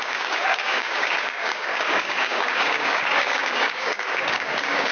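Audience applauding, many hands clapping steadily together.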